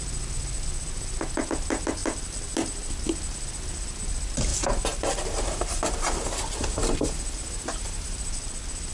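Light clicks and taps of a powder compact and makeup brush being handled: a quick run of about five clicks about one and a half seconds in, a sharp click a second later, then more scattered clicks with soft rustling.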